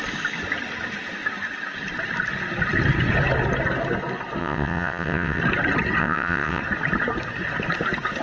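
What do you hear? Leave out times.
Scuba diver breathing through a regulator, heard underwater.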